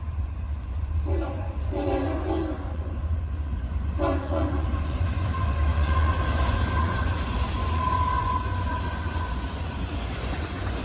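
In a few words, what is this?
freight train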